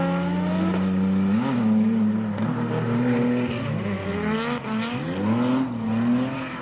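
BMW E36 drift cars' engines revving hard at high rpm as the cars slide, the pitch dipping and climbing again several times as the throttle is lifted and reapplied, over the noise of tyres spinning in a drift.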